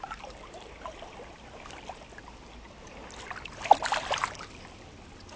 Kings, Subd. B, NS, Canada - High tide rippling stones at the base of the red cliff
A cove reached by wooden steps down the red earth cliffs of the Blomidon National Park. The sea here is part of the Minas Basin, which has the highest tidal rise and fall in the world. Even during this recording it has risen 4cm and swamps the microphones, which fortunately don't seem to mind so much.